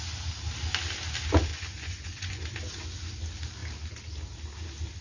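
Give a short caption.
Water poured from a bottle onto a hot crankshaft pulley on a Kawasaki 15.5 hp engine, sizzling and crackling as it quenches the metal to shrink it and break the rust free.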